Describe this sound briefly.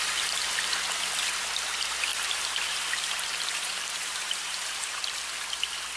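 Surf washing up the sand: a steady fizzing hiss full of tiny crackles that fades gradually.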